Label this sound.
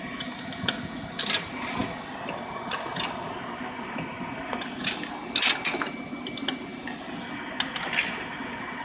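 car blower fan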